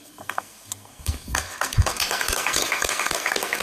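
Applause from a small audience starting about a second in: loose, uneven individual hand claps, with a few low thumps as it begins.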